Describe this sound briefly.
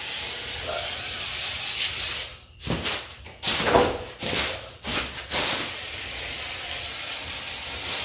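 Aerosol can of oven cleaner spraying onto a greasy engine to degrease it. It gives one long steady hiss for more than half the time.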